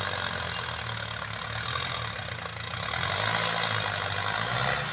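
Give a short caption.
Mahindra Arjun Novo 605 DI tractor's diesel engine working under load, its speed rising and falling again and again.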